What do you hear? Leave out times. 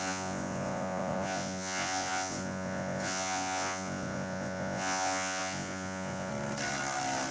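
Drum wood chipper running under load as pine branches are fed in.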